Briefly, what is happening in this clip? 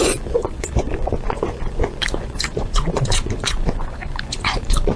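Close-miked chewing and biting of soft, sticky braised beef tendon: continuous wet mouth clicks and smacks, with a few louder, longer wet mouth noises spread through.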